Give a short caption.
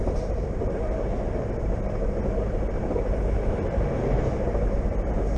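Electric passenger train running at speed, heard from inside the carriage: a steady rumble of wheels on the track.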